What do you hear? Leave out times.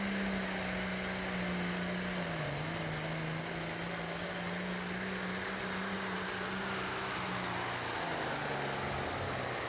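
International 1066 pulling tractor's turbocharged diesel engine running wide open under load as it pulls the sled.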